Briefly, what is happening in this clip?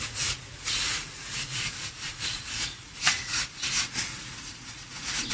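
Clear plastic food-handling gloves crinkling and rustling in short, irregular bursts as hands press and shape ground meat into burger patties.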